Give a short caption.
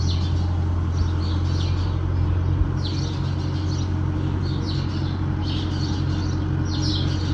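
Steady low drone of a distant tractor engine running at working speed.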